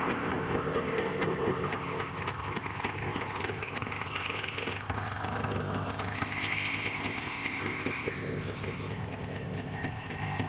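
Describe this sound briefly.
Swaraj Code compact tractor's single-cylinder diesel engine running steadily under load while it drives a rotavator through the soil.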